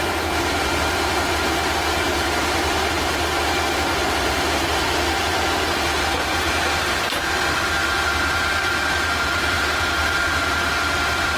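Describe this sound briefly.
Small induction heater running steadily while melting bronze: an even hiss and hum with a thin high whine held at one pitch.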